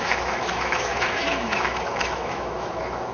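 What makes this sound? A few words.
audience applause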